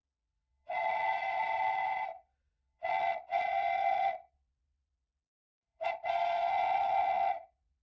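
Steam locomotive whistle sounding a chord of several tones: a long blast, then two more long blasts each led by a brief toot.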